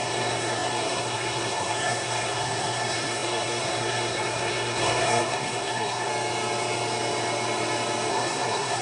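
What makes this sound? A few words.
router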